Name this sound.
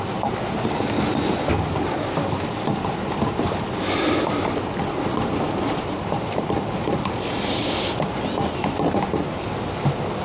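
bottle tapping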